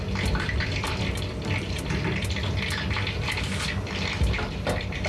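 Spring rolls frying in a pan of oil: a steady sizzle with constant fine crackling.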